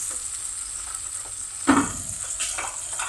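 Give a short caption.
Boiled eggs and dried roselle leaves frying in oil in an aluminium kadai, with a steady high sizzle.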